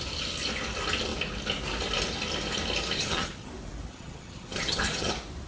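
Water poured from a glass measuring jug into a Thermomix's steel mixing bowl, a faint trickle that stops about three seconds in, with a brief second trickle about four and a half seconds in.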